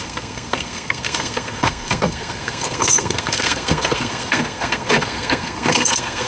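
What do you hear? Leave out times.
Hand work on a dash-mounted CB radio install: scattered clicks, clinks and rattles of small metal hardware, a steel mounting bracket and the radio being handled and fitted.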